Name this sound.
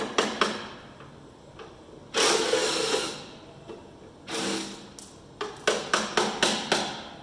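impact wrench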